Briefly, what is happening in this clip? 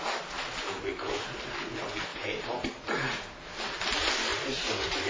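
A plastic bag crinkling in the hands, with loud rushing sniffs and breaths drawn in and out of it, in irregular bursts: mock glue-sniffing.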